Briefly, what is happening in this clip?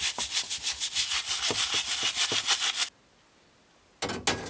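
A toothbrush scrubbing a copper radiator bowl in soapy water, with quick, even back-and-forth strokes.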